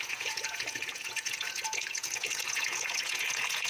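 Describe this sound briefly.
A thin stream of water poured from a steel cup into a stainless steel kadai, splashing onto the brinjals and spices in the pan.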